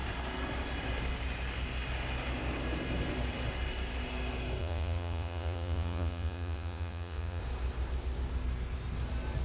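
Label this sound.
diesel engine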